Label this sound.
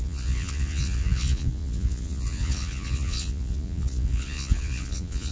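fishing reel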